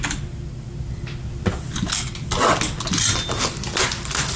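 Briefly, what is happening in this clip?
Plastic trading-card pack wrappers crinkling and tearing as packs are ripped open, with cards handled in between.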